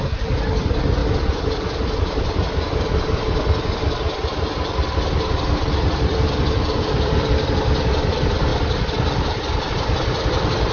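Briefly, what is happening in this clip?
Diesel engine of a large truck running steadily at idle.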